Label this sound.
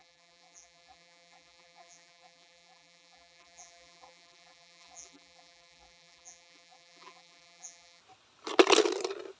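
drinking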